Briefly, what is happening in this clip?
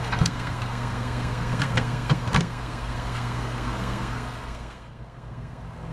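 Scattered light clicks and taps of hand work on an engine's intake manifold while a small bolt is being fitted, over a steady low hum in the background.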